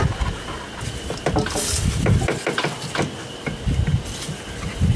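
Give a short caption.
Scattered clicks and knocks of hands and a can working around a lawn tractor's open engine compartment, with no engine running.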